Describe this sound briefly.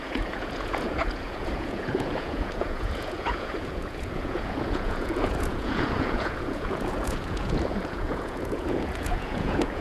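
Fast white water rushing and churning around a kayak, with repeated small splashes of paddle strokes.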